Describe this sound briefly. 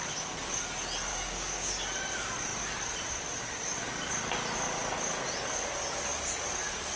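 Insects droning: one steady, high-pitched buzz that holds the same pitch throughout.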